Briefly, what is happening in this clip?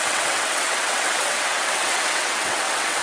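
Waterfall falling into a rock pool, with water spilling over rock ledges: a steady rush of water, high and hissy, with little deep rumble.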